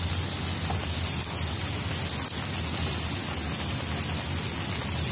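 A steady hiss of meat sizzling over an open wood fire, mixed with falling rain, with a few sharp crackles from the fire.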